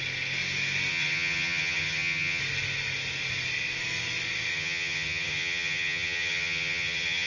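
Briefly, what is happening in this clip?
Snowmobile engine running steadily while the sled cruises along a trail, heard from the rider's seat. The engine's pitch rises and falls a little with the throttle over a steady high hiss.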